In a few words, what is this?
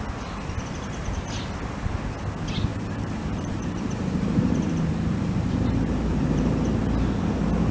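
engine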